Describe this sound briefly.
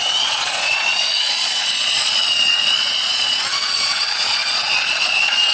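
A toy semi truck's plastic wheels rolling along a rough concrete wall top as it is pushed by hand, with a high whine that slowly wavers in pitch.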